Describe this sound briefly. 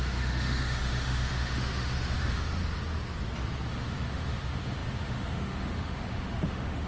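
Shuttle minibus engine idling at a bus stop.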